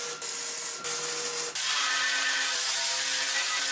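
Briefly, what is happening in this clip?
Wire-feed (MIG) welder crackling in four short bursts as a steel end cap is welded on.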